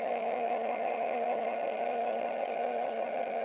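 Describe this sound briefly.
O-gauge model freight train running steadily past: double-stack cars' wheels rolling on the track, with a steady hum.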